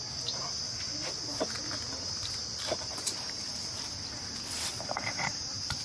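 Steady high chirring of crickets, with a few scattered light knocks and clicks as ginger and dried red chillies are handled on a stone grinding slab, the sharpest knock about five seconds in.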